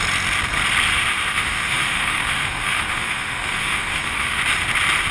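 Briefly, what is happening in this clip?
Steady rushing noise of riding on a motorcycle taxi through city traffic.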